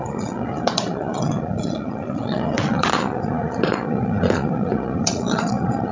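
Teeth biting into and cracking pieces off the rim of an unglazed clay pot (matki) and crunching them: a string of sharp cracks, the loudest a little over two and a half seconds in.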